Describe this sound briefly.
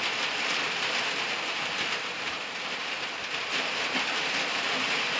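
Steady rain shower falling on leafy undergrowth, an even hiss throughout.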